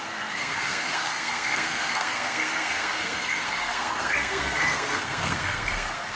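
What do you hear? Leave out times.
A small toy robot's drive motor whirring steadily as it rolls.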